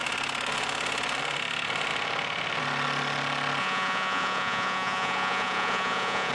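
Makita LXT cordless impact driver driving a 3-inch screw into heavy rough-cut wood, its hammer and anvil impacting in a loud, rapid, continuous chatter. The chatter is the impact mechanism striking rotationally as the screw meets resistance, sinking the screw slowly without the bit skipping.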